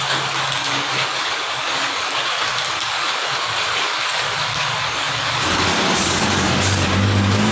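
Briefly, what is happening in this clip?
Heavy rain hissing steadily.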